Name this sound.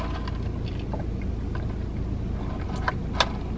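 drinking straw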